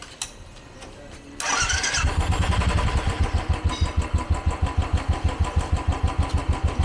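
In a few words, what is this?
motorcycle engine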